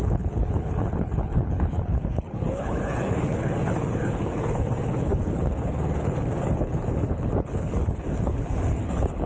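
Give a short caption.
Onboard sound of a racing go-kart at speed: its engine running continuously under wind buffeting on the camera microphone.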